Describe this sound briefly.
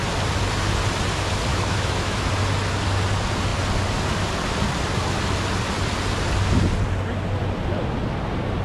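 Steady rush of flowing water with a low hum underneath.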